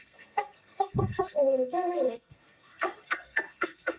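Aseel chickens clucking in short calls, ending in a quick run of clucks at about four a second. A low thump comes about a second in.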